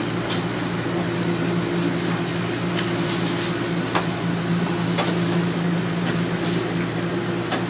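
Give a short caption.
Toronto Rocket subway car heard from inside while running on the line: a steady hum over running noise.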